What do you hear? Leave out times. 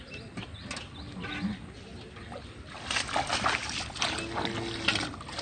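Shallow muddy water splashing and trickling as hands and bare feet work through it.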